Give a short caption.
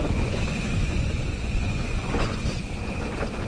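Mountain bike running down a dirt forest trail, recorded from the handlebars: the rumble of the tyres on the ground and the rattle of the bike, with occasional knocks over bumps, wind noise on the microphone, and a steady high whine underneath.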